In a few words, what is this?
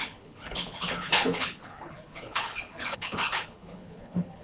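dishes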